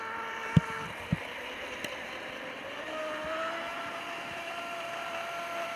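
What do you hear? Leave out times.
Homemade brushless electric RC catamaran speed boat running across the water. Its motor and propeller whine steadily, the pitch rising and falling several times as the throttle is opened and eased.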